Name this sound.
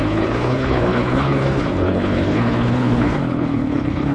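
dirt bike engine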